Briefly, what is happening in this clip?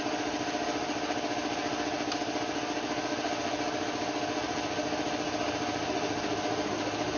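A motor running steadily at one even pitch, a constant mechanical hum.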